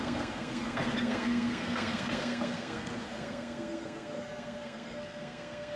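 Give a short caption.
Matterhorn-Gotthard-Bahn metre-gauge electric train pulling away.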